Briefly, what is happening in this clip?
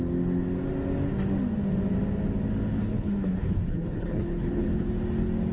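Car engine heard from inside the cabin, accelerating hard through the gears in a drag run: the revs climb in each gear and drop at each upshift.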